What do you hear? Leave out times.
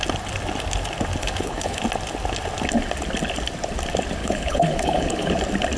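Underwater ambience heard by a camera below the surface: a steady muffled water noise with many faint scattered clicks and crackles, a few of them sharper.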